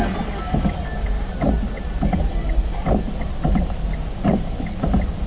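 Car cabin noise in rain with the windscreen wipers running: a low steady rumble with soft, irregular knocks about every half second.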